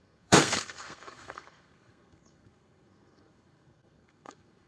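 A single shotgun shot about half a second in, fired at a flying dove, its report dying away over a second and a half. A faint click near the end.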